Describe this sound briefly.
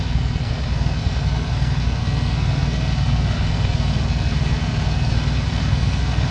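Daimler-Benz DB 605 inverted V12 engine of a Bf 109G-2 running steadily, heard from inside the cockpit.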